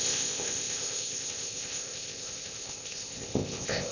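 Food sizzling steadily in a frying pan on the stove, with a few light utensil knocks near the end.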